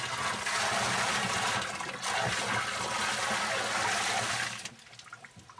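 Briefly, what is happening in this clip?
Water poured from a bucket into a sump pit, splashing loudly onto the water and the sump pump below.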